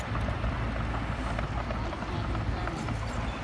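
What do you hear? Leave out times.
Mitsubishi BD2G small crawler bulldozer's diesel engine running steadily under load as it pushes soil, with its steel tracks clanking and rattling throughout.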